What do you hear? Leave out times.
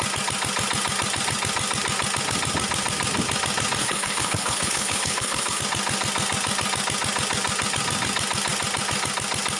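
1949 Petter A1 air-cooled single-cylinder stationary engine running at a steady, even beat while belt-driving a dynamo, under a heavy electrical load from a travel kettle drawing about 550 watts, near the limit of the generator set.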